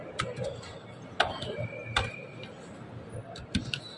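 Several sharp, irregularly spaced clicks over faint room noise, with a brief faint high tone near the middle.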